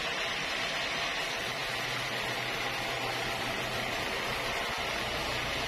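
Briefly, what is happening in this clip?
Horizontal band sawmill running, its band blade cutting lengthwise through a large log with a steady sawing hiss.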